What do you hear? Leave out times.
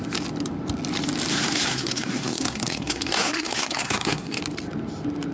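Panini Mosaic NFL blaster boxes and card packs being torn open by hand, with crinkling and tearing of wrappers and cardboard in bursts separated by short pauses.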